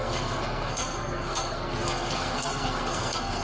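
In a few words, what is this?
ticking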